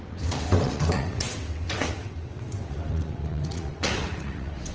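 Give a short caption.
Handling noise from the multimeter's probe leads being moved about: a few scattered clicks and light knocks over a low steady hum. No continuity beep is heard yet.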